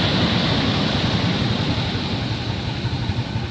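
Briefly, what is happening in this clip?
Heavy ocean surf breaking and washing up the beach.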